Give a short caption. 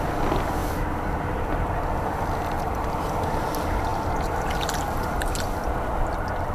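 A steady low rumble throughout.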